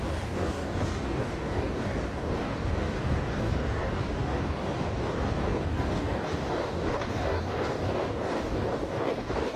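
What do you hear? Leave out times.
Freight train cars rolling by: a steady rumble and rattle of the cars with the clickety-clack of steel wheels on the rails.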